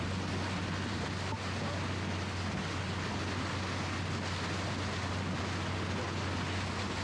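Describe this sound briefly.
Speedboat engine running steadily under a loud rush of wind on the microphone and water along the hull.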